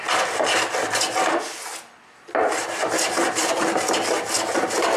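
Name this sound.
hand plane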